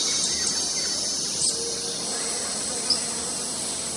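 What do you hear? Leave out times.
Steady high buzzing of insects.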